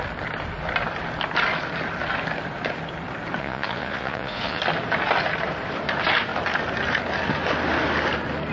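Inline skate wheels rolling and scraping on asphalt, with sharp, scattered clacks of hockey sticks striking the puck and each other.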